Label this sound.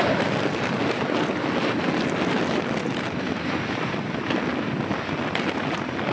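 jet airliner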